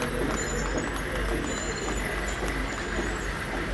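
Military pickup trucks driving slowly past in a column, engines running with a steady low rumble, amid voices in the background.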